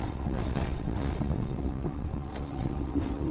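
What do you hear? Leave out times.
Electric tram running on street track, heard from the driver's cab: steady rumble of the wheels on the rails and the traction motor.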